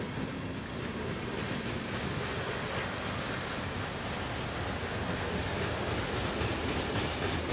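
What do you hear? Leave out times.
Freight train cars rolling past.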